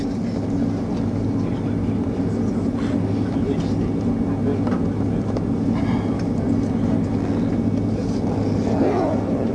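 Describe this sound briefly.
Steady low drone of an Airbus A330-200 heard from inside the cabin while it taxis on the ground after landing, its engines running at low power: a constant low hum with a steady tone above it.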